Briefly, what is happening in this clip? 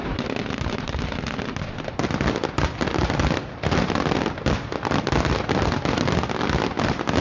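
Fireworks display.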